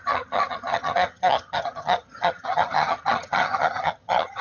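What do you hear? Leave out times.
A flock of domestic geese honking, many short overlapping calls.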